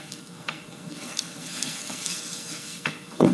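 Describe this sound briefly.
A cat playing with a person's hand.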